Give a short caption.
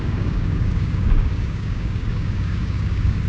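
Steady low rumble.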